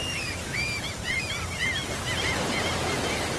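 Surf washing over rocks. Over it, a bird calls a quick series of short, high, whistled notes.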